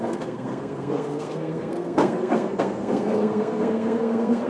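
A rumbling noise that grows steadily louder, with a low steady tone held under it and a few sharp clicks about two seconds in.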